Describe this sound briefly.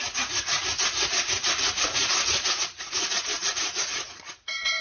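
Peeled raw potato being grated on a stainless steel box grater: quick, rhythmic rasping strokes.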